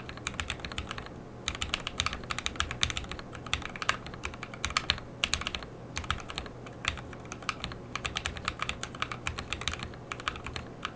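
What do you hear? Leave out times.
Typing on a Trashman Coriander custom mechanical keyboard built with a Ketch PCB, POM plate, lubed and filmed switches and Signature Plastics SA keycaps.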